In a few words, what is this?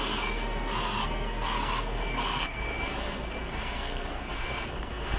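reversing alarm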